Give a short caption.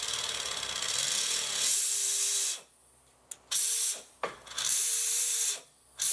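A small electric motor, of a power tool or a hoist, running in many short bursts and stopping between them.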